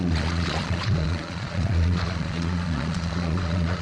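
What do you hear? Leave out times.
A boat's outboard engine running steadily at low speed, with wind on the microphone and sea noise.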